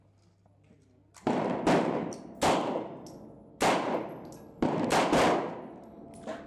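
Semi-automatic 9mm pistol of the TEC-9 family fired about eight times at an uneven pace, each shot trailing off in a short echo; the shooting cuts off suddenly near the end.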